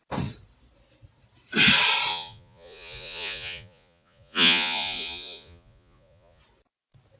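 A person's loud breathy exhalations, like sighs, four in a row, each starting suddenly and trailing off, the last about four and a half seconds in; then quiet.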